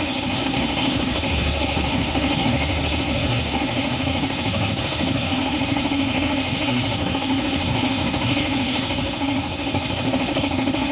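Air compressor running steadily, with the hiss of the compressed-air venturi vacuum tool sucking cleaning fluid and loosened carbon out of an engine cylinder through the spark plug hole.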